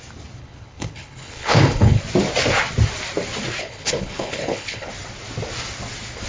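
Maine Coon kittens scuffling and wrestling on bedding: rustling with scattered soft thumps, the loudest about one and a half seconds in.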